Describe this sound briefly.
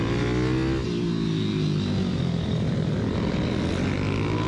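YCF SM 190 Daytona pit bike's single-cylinder four-stroke engine at racing revs, picked up by a camera on the bike.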